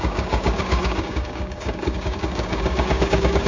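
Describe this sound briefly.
Sewing machine running a straight stitch through a thick stack of fabric layers.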